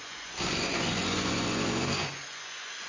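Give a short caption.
Electric Bosch demolition hammer chiselling up ceramic floor tiles.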